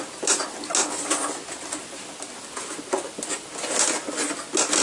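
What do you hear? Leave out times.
Irregular plastic clicks and taps as a keyboard's key contact circuit board is pressed and clipped back into place over its rubber contact strips.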